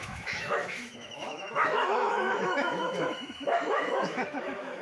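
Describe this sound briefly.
A dog barking.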